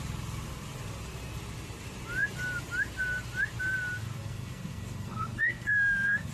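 A series of clear whistled notes: about four quick upward flicks, each followed by a short held tone, then after a pause a rising note and a longer held tone. A low steady rumble runs underneath.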